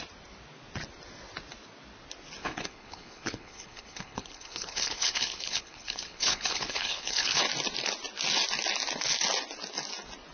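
Clear plastic wrapper of a trading-card pack being torn and crumpled: a few light clicks of card handling, then a loud burst of crinkling from about five to nine and a half seconds in.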